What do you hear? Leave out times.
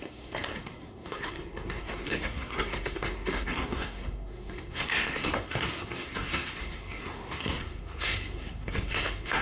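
Paper and card items (comic, trading cards, bookmark) being handled and pushed into their packaging: irregular rustling with scattered taps and clicks.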